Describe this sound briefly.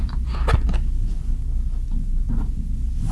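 Small paint roller spreading contact cement over drywall: a continuous sticky rolling and scraping with many small clicks and knocks as the roller is worked back and forth.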